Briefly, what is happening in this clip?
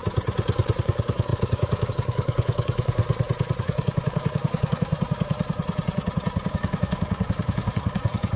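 Craftsman-badged Briggs & Stratton 5 hp single-cylinder engine on a mini bike running with an even, fast exhaust beat.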